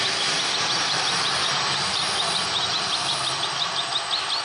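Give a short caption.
Distant jet engines of a Boeing 737 cargo jet running at low thrust as it taxis and turns on the runway.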